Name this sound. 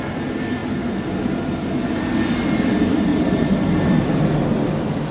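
engine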